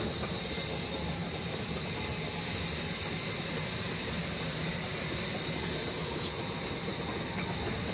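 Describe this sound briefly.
Sawmill band saw machinery running continuously with a steady mechanical hum and whine.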